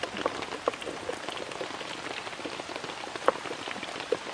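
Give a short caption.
Heavy rain falling steadily, with many sharp drops striking close by.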